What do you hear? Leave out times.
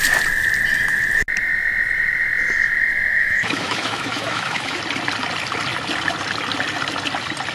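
A dog paddling and splashing through pond water while a frog's steady high trill runs underneath.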